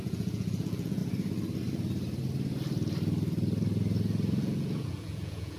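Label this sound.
vehicle engine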